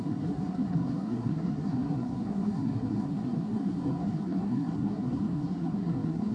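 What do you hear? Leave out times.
A steady, even low hum of a running machine or motor, with no change in pitch or level.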